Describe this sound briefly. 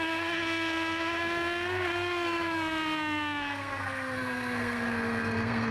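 Honda racing motorcycle's engine heard onboard at high revs.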